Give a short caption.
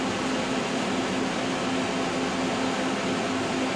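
Fadal CNC machining center powered up and idling after a restart: a steady fan-like whir with a low hum.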